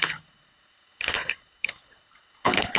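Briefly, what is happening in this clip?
Blackboard duster rubbing across a chalkboard in several bursts of quick scrubbing strokes, with short pauses between.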